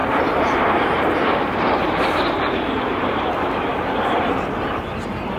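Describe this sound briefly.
Engine noise of a four-aircraft formation flying past overhead.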